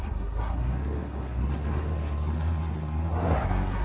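Ford Bronco engine running at low speed, a steady low hum, with faint voices in the background.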